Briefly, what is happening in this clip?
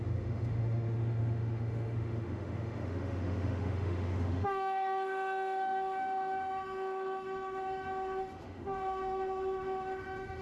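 Philippine National Railways diesel locomotive sounding its horn in long, loud blasts as it passes close by.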